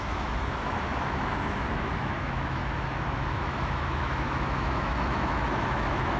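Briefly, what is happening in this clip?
Steady outdoor urban background noise: a low rumble of distant road traffic.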